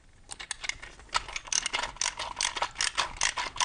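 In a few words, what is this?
ratchet driver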